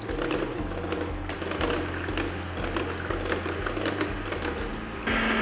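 Electric hand mixer running, its twin wire beaters whipping cream in a glass bowl: a steady motor whir with light ticks, getting louder about four and a half seconds in.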